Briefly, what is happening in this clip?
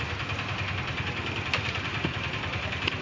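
An engine idling steadily with a low, throbbing rumble.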